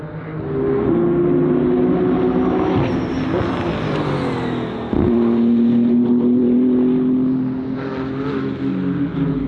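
BMW M4 GT3 race car's twin-turbo straight-six at high revs as the car accelerates past on track. The engine note drops in pitch about half a second in, as on an upshift, and changes abruptly with a sharp crack about four and a half seconds in.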